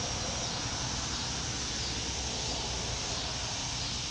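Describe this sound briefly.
Steady high-pitched buzzing chorus of evening insects.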